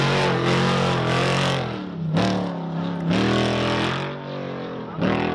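Unlimited-class trophy truck's V8 engine at full throttle, its note climbing and then dropping several times as the throttle is lifted and reapplied over the course's jumps.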